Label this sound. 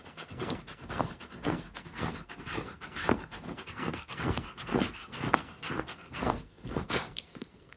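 dog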